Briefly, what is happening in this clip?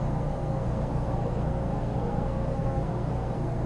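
Electric convection oven's fan running: a steady low hum with faint steady whine tones above it.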